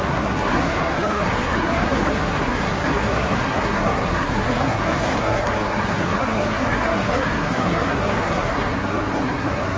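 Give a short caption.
Coach bus under way, heard from inside the cabin: a steady mix of engine hum and road noise with no change in pace.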